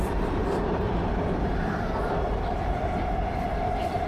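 Wuhan Metro Line 6 train heard from inside the car while running between stations: a steady rumble of wheels on rail. A whining tone shifts higher about halfway through.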